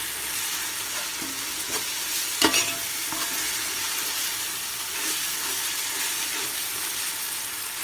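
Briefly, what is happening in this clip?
Sliced onions frying in oil in a metal pot with a steady sizzle, already fried golden brown.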